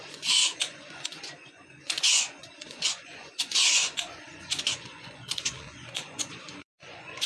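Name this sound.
scissors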